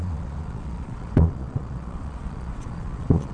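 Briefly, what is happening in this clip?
Fireworks display.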